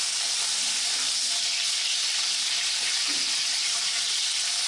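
Potato wedges sizzling steadily as they fry in hot mustard oil in a kadai.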